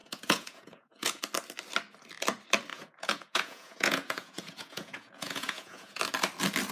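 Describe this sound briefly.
Thin cardboard of a craft-kit box being torn open along its perforated flap, a run of short rasping rips and rustles with brief pauses between them.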